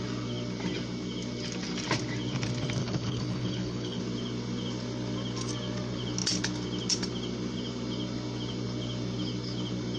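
Industrial sewing machine motor humming steadily, with a short burst of stitching about one and a half seconds in and a few sharp clicks in the middle.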